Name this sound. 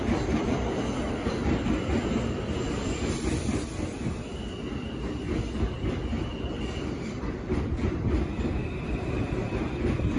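subway train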